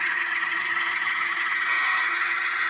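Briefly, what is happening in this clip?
HO scale model train, a diesel locomotive pulling coil steel gondolas, rolling along the track with a steady rattle of metal wheels on the rails.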